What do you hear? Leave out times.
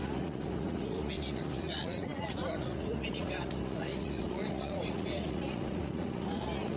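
A motor running steadily and loudly close by, a continuous low drone with no change in pace, with indistinct voices over it.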